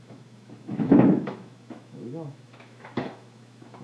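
Xtend & Climb 780P aluminium telescoping ladder being collapsed: a loud sliding clatter about a second in as the sections come down, then a single sharp click near the end as a section closes.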